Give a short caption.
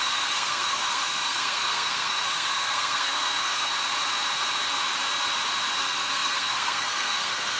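Conair Cord-Keeper 1875 hair dryer running steadily: a rushing stream of air with a thin, steady high whine.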